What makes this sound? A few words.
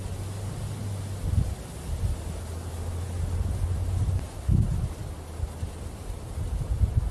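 wind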